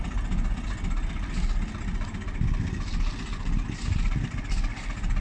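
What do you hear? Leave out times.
1954 Ferguson TEF20 tractor's four-cylinder diesel engine running steadily at idle.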